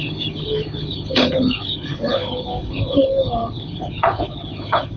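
Birds chirping continuously in the background. About a second and a half in a sharp click sounds, with two fainter ones near the end: a metal spoon knocking against the metal pot.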